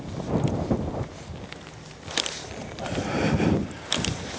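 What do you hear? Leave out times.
Wind rumbling on the microphone, with a few sharp snips of hand pruning shears cutting back young cherry shoots, heading cuts to stiffen the branch.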